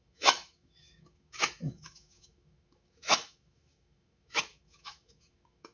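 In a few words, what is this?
blade cutting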